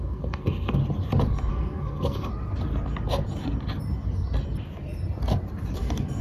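Small metallic clicks and taps of an Allen key turning a small screw into the metal casing of a model turbojet engine kit, with one sharper click about a second in.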